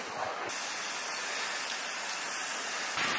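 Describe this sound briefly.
Fire hose spraying water on a fire.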